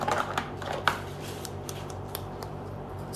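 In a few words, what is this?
plastic toys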